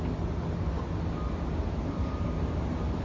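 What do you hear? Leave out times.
Escalator running while being ridden upward: a steady low rumble and hum from its drive and moving steps.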